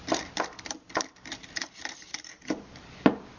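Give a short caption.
Stainless steel tri-clamp being fitted around a sampler body and its nut turned by hand: irregular small metal clicks and clinks.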